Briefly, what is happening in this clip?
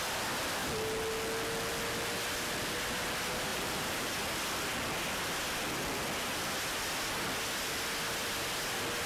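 Steady, loud wind roar on a phone microphone carried by a passenger on a fast-moving motorcycle.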